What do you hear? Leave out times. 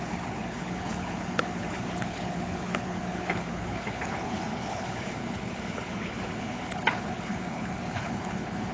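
JCB backhoe loader's diesel engine running steadily as it works its front loader bucket, with a higher whine that comes and goes and a few sharp knocks.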